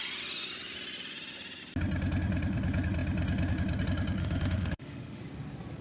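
A motorcycle engine running loud with a fast, even firing beat for about three seconds, then cut off suddenly, leaving quieter street background.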